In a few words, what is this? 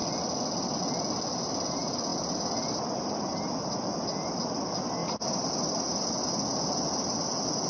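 insects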